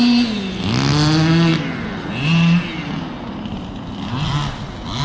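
Small two-stroke engine of a 1/5-scale gas RC truck running at high revs, then dropping about half a second in and revving up and down in repeated bursts of throttle.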